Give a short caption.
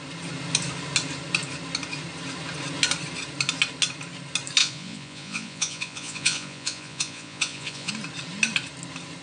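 A metal spoon scraping and clinking against a bowl as fresh cream is emptied into a pan of simmering curry, in irregular clicks with a couple of longer scrapes early on. A low sizzle from the pan runs underneath.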